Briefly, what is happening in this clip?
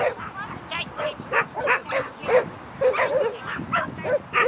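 Shetland sheepdog barking excitedly in play.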